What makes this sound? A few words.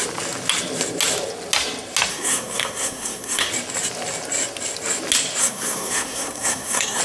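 chopping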